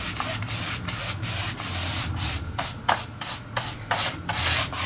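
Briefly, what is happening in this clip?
Paintbrush brushing emulsion paint back and forth across a model aircraft wing in quick repeated strokes.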